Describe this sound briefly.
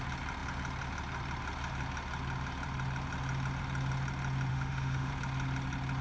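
Heavy diesel engines of a dump truck and bulldozer running steadily with a deep, pitched hum.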